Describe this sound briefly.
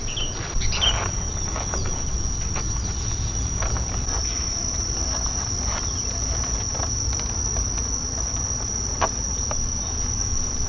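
Insects trilling in one steady high tone.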